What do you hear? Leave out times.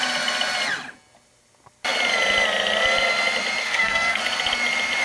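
Small electric motor driving the plastic gear train of a BMW R90S engine model kit: a steady whine of several wavering tones as the painted gears turn somewhat unevenly, which the builder blames on the paint.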